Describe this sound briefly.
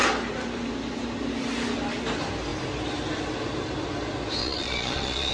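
Industrial sheet-metal machine working a 20-gauge steel sheet.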